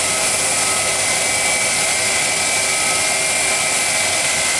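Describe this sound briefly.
Boeing 777 twin jet engines at takeoff power.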